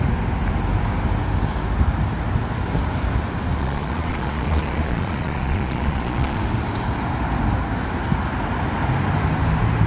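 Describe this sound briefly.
Road traffic on a wet city street, with cars passing.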